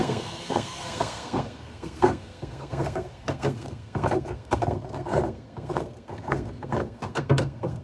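Irregular scraping and clicking of a metal tool against a round workpiece, over a low steady hum. A hiss at the start fades out about one and a half seconds in.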